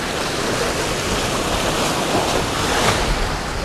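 Surf washing and breaking against the rocks of a jetty, a steady rushing wash, with wind buffeting the microphone.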